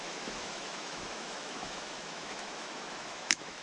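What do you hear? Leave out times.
Shallow rocky river rushing over stones.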